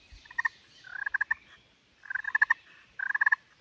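Ceramic-over-glass turkey pot call in a walnut pot, worked with a striker: four short, soft trills of rapid notes, purrs imitating a turkey.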